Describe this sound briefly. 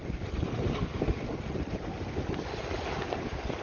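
Small wind-driven waves breaking and washing over a pebble shore, with strong wind buffeting the microphone.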